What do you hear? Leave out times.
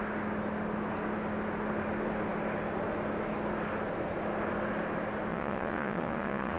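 Distant, steady drone of a DD51 diesel locomotive's engines hauling a freight train, a low hum over a wide wash of noise.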